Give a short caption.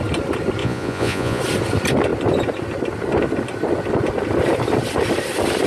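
Wind buffeting the microphone over the rumble of an electric shuttle cart riding along a pier, with a few knocks.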